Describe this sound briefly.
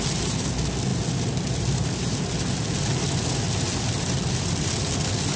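Heavy rain drumming on a moving car, with the steady rumble of the engine and tyres on the wet road, heard from inside the cabin.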